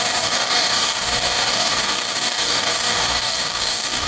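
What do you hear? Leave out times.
AC TIG welding arc on aluminum buzzing steadily as a bead is laid.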